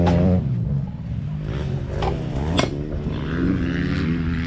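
Yamaha YZ250F single-cylinder four-stroke motocross engine running at low revs, its pitch wavering up and down. A few sharp clicks come about two and three seconds in.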